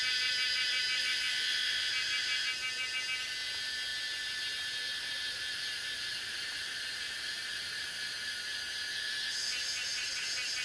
水上巷桃米里, Taiwan - Cicadas sound
early morning, Faced with bamboo, Cicadas sound
Zoom H2n Spatial audio
Puli Township, 水上巷, 14 July 2016